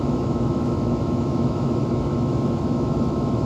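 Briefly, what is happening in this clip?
Outdoor air-conditioner condenser unit running: a steady hum with several held tones over a constant fan rush.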